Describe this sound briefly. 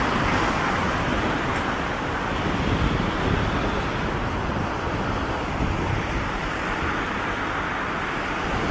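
City street traffic: cars passing by one after another over a steady background of road noise.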